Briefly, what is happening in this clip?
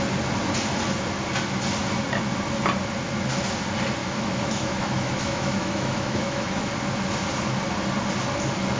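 Steady machinery hum of a candy-factory workshop, an even drone with a few faint light knocks scattered through it.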